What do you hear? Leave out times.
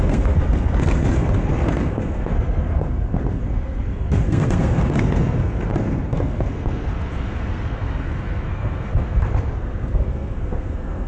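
Aerial fireworks shells bursting in a rapid, near-continuous string of booms and crackles.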